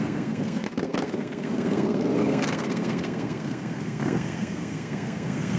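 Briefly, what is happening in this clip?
A procession of many motorcycles, touring bikes and cruisers, riding slowly past. Their engines run continuously, swelling louder as each group passes and easing between groups.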